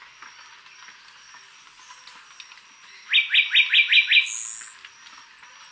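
Puerto Rican bullfinch singing: a quick run of six rising whistled notes starting about three and a half seconds in, ending in a short buzzy note.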